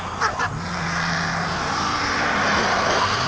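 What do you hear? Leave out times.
Griffon and black vultures squabbling at a carcass, giving harsh calls that swell and fade.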